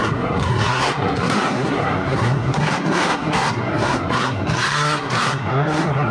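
Monster truck's supercharged V8 engine revving in rapid bursts, about three a second, as the driver works the throttle.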